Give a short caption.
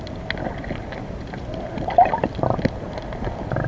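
Muffled water sloshing and gurgling around a camera at and under the sea surface.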